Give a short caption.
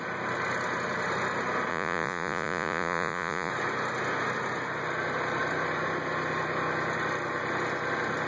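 Kubota tractor's diesel engine running steadily under load while skidding a chained log over the forest floor.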